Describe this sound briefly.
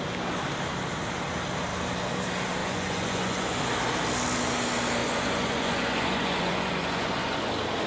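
Intermodal freight train of trailers on flatcars rolling past: the steady noise of steel wheels running on the rail and the cars rattling.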